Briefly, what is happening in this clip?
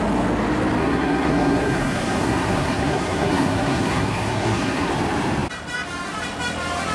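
A bus engine runs loudly as it passes close, its pitch rising slightly.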